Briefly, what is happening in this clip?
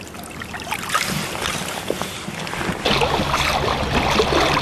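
Flowing creek water with light splashing as a trout is slipped back into the stream.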